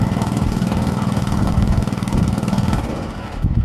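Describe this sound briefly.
Mini tractor engine running steadily with scattered knocks while its hydraulic front lift is being tested.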